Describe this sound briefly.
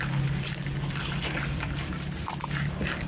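Dry, gritty grey lumps crumbled by hand, with irregular crunchy crackles as grit and powder sprinkle into shallow water in a bucket.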